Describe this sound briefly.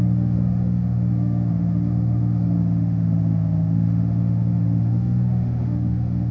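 Engine of a wooden river work boat running loudly and steadily.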